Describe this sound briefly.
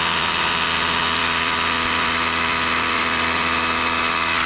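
Dewalt DCH172 cordless SDS rotary hammer drilling into a concrete block with an 8 mm bit, running at a steady pitch and level.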